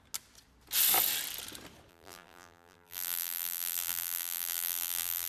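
Cordless electric ratchet running down a camshaft sprocket bolt: one short burst, then a steadier run of about three seconds, only taking up the thread rather than torquing the bolt.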